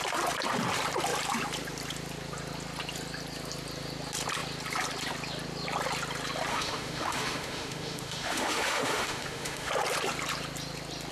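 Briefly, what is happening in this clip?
Shallow stream water splashing in irregular bursts as hands grope through it and legs wade, over a steady trickle of running water.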